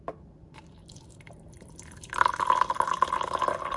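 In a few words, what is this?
water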